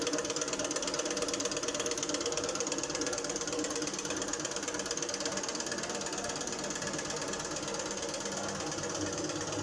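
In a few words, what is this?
machinery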